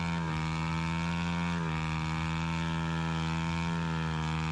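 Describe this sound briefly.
Motorcycle engines running loud and steady.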